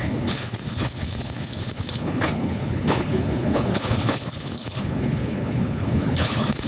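Stick (arc) welding: the electrode's arc crackling in several stretches that start and stop abruptly as short welds are laid, the longest about half a second in. A steady low hum runs underneath.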